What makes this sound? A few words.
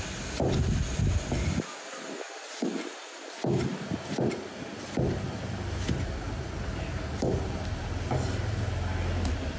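knife chopping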